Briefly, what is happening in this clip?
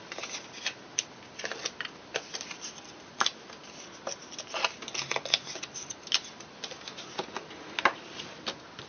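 Hands handling and pressing pieces of cardstock onto a paper album page.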